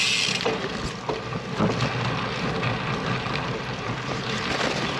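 Road bicycle rolling along a concrete path: steady low tyre and wind rumble, with a few sharp knocks as the wheels cross pavement joints and the road edge. A high hiss in the first half-second cuts off suddenly.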